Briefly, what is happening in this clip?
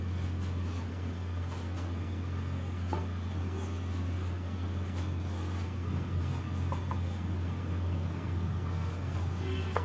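A peeled potato scraped across a stainless-steel slicer over a steel bowl: irregular scraping strokes and light metallic clicks as slices are cut, over a steady low hum.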